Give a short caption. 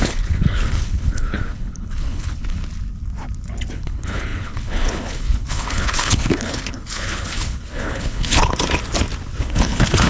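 A dog moving over dry grass and dead leaves, close to the microphone: irregular rustling and crunching.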